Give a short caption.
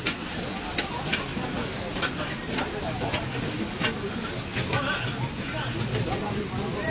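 Minced mutton (keema) with tomatoes frying on a large flat iron griddle, sizzling steadily, with many sharp metallic clicks and clatter.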